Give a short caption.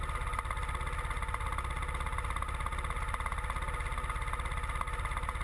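Pulling tractor's engine running steadily at idle while hitched to the pulling sled, before the pull.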